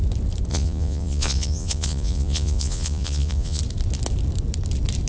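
Wood fire crackling in a metal fire pit, with frequent irregular pops and snaps over a steady low rumble.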